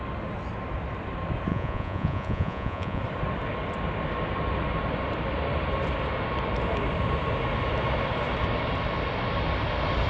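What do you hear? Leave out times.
Airbus A380 jet engines at takeoff power during the takeoff roll: a continuous rumble with a steady whine, slowly growing louder as the airliner comes closer.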